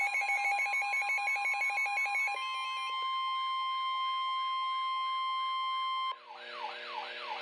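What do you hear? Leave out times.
All-hazards weather alert radio sounding its alarm for a flash flood warning.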